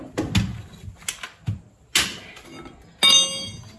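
Metal objects being handled: a few light clicks and knocks, a sharp knock about two seconds in, then a loud ringing metal clank about three seconds in.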